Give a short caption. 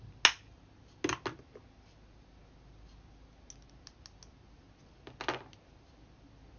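A thin metal tool scraping and prying pressed powder makeup out of its compact pan: a run of quick scratchy clicks and crumbling.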